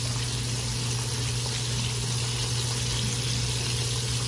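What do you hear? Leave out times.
Food deep-frying in hot extra virgin olive oil: a steady sizzle, with a few faint clicks now and then.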